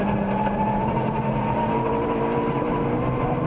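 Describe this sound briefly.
Ford Ka 1400 rally car's engine heard from inside the cabin at full speed on a gravel stage.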